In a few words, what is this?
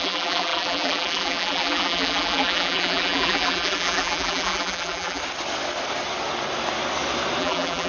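truck engine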